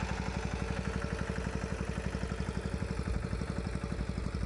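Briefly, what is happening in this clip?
Engine of a sanedo, a home-built motorcycle-based farm tractor, running steadily as it pulls hoe weeders between cotton rows.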